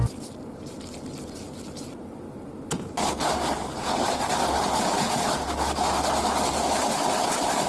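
Pumpkin croquette balls and toasted panko breadcrumbs shaken around in a plastic food container to coat them: a dense, gritty rustling full of small scrapes and ticks, starting about three seconds in after a quiet stretch and a single click.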